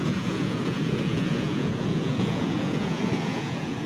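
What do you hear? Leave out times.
Rough sea surf breaking and washing up the beach: a loud, steady rush of churning water.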